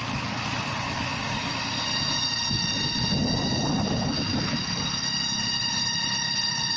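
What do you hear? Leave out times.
Cicada chorus in the forest trees.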